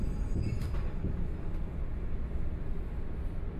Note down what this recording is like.
from Banqiao Station to Wanhua Station, Sony PCM D50 + Soundman OKM II